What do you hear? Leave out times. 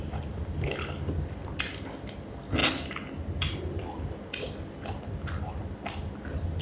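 Close-miked wet chewing and biting of rice with fish curry: irregular moist mouth clicks and smacks.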